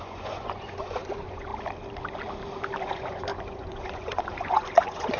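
Swollen creek water rushing and lapping close by, with small splashes and drips as a little hooked brown trout is drawn in by hand at the surface.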